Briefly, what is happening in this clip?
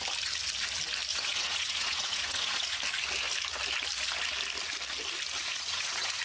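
Water runs steadily into a steel colander of small parshe fish as a hand rubs and washes them.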